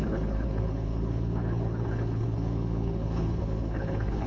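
Light aircraft's propeller engine droning steadily in cruise, heard from inside the cockpit.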